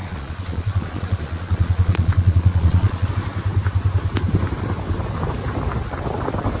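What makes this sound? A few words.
utility vehicle engine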